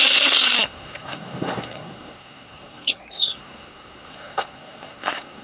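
Gulls calling: a loud, harsh, rapidly pulsing call lasting about a second at the start, then a short high squealing call with quick falling notes about two and a half seconds in.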